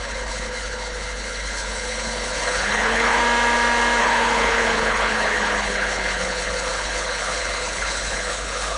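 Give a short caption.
Cooling fan of a PDP-11/34A power supply running with a steady whirr under a speed controller.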